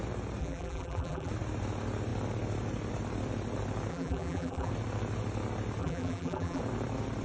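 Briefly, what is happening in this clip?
A Cessna 310's twin six-cylinder piston engines running on the ground with both propellers turning: a steady low drone.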